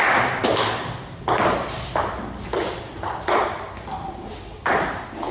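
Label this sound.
table tennis ball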